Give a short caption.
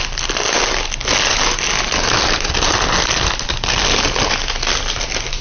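Crinkly clear plastic packaging, the sleeve holding small bags of diamond-painting drills, being handled and worked open. It crinkles continuously, with louder crackles now and then.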